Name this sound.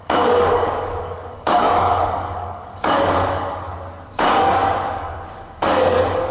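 hand strikes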